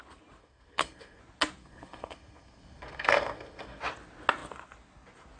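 Thick cardboard game tokens being handled and set down on a table: several sharp clicks, with a brief rustle about three seconds in.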